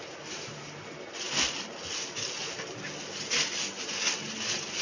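Plastic packaging crinkling and rustling as jeans are unwrapped and handled on a counter, with two sharp slaps about two seconds apart.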